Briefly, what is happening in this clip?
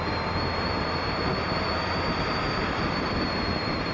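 Honda Gold Wing touring motorcycle riding at road speed, with engine, tyre and wind noise on the bike-mounted microphone and a faint whine rising and falling with the throttle.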